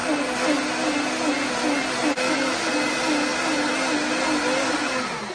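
High-powered countertop blender running at full speed, a steady motor whine over the churn of the jar's contents, then spinning down and stopping near the end. This is the end of a two-minute run that has heated the kale blend until it steams.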